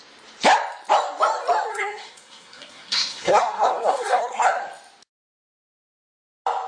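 A dog barking over and over in quick runs of short barks. The sound cuts to dead silence for about a second and a half just after the five-second mark, then the barking starts again.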